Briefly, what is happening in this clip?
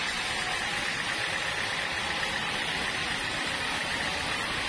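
Sawmill blade cutting lengthwise through a hard, dry log with a steady, unbroken sawing noise, the saw's motor running under load throughout.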